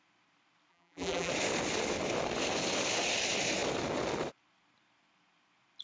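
Steady rushing noise of wind on a ski camera's microphone and skis sliding on hard groomed snow. It lasts about three seconds and cuts in and out abruptly.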